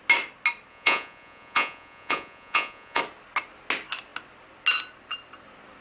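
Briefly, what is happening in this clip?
A hand hammer striking a cast ductile-iron hammer-eye drift on the anvil, driving it through the hot eye of a forged hammer head.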